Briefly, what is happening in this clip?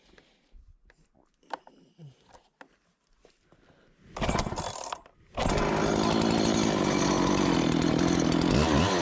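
Husqvarna chainsaw mounted on a chainsaw mill, started after a few faint knocks.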